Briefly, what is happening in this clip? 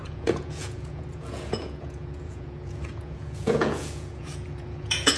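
Scattered clinks and taps of a metal spoon and tableware (a ceramic bowl and plate on a table), irregular and spread out, over a steady low hum.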